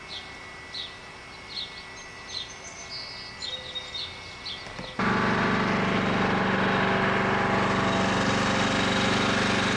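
Birds chirping a few short calls over a quiet yard. About five seconds in, a John Deere riding lawn tractor's engine starts up abruptly, loud and steady, as it mows.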